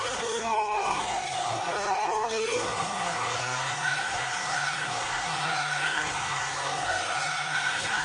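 Renault 3.0-litre V10 of the 2004 Renault R24 Formula One car, heard from the onboard camera. The revs fall for about two seconds as the car brakes and downshifts into a corner, then climb again with a short break at each upshift as it accelerates away.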